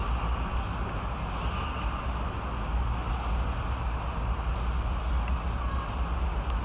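Outdoor ambience: a steady low rumble with short, faint bird chirps every second or so.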